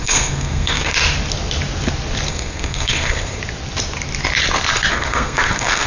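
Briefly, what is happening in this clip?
Sticky slime being squeezed out of a soft plastic cup and pulled apart by hand: a run of irregular small crackles and pops.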